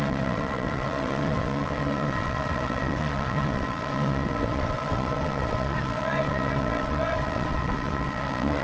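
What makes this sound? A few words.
outboard motor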